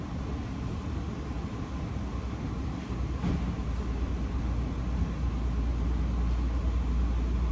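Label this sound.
transit vehicle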